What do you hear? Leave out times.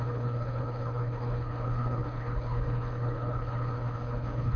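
A 2010 Tempstar 3-ton heat pump's outdoor unit running with a steady, even hum.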